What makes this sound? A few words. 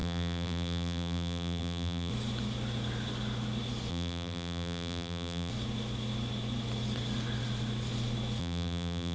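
hum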